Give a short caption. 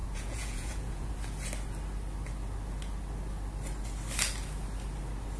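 Coloured pencils and a cardboard pencil box being handled on a table: scattered light taps and rustles.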